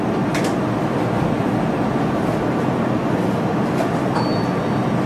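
Steady running noise of an IVF egg-retrieval suction pump, drawing fluid out of an ovarian follicle through the aspiration needle.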